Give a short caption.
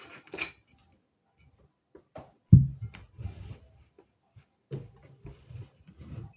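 Tableware being handled: a few short scraping, rasping rubs.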